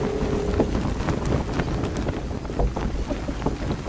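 Wind rumbling on the microphone over water lapping among floating ice, with many small irregular clicks. A steady low hum stops about a second in.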